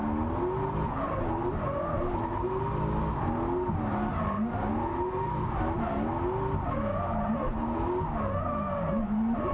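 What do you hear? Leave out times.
Turbocharged Lexus 1UZ-FE V8 of a drift car heard from inside the cabin.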